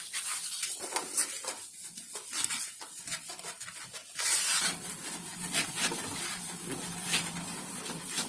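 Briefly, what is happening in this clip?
Sheet of Depron XPS foam rubbing and crackling as it is rolled and bent by hand over a plastic pipe to curve it.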